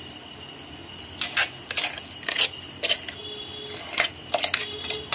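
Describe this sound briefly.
A spoon scraping and tapping as ground coconut and sugar is scooped out of a mixer-grinder jar into a bowl of rice flour.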